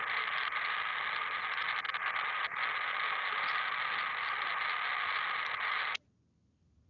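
Unwanted noise on a ham radio receiver: a loud, steady static hiss with a steady tone running through it and a few faint clicks. It cuts off suddenly about five and a half seconds in.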